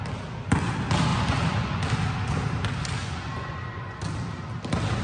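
Volleyballs being struck and bouncing on a sports-hall floor during training. About seven sharp smacks are scattered over a steady background din.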